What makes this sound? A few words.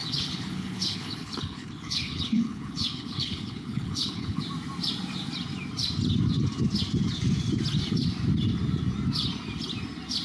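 bird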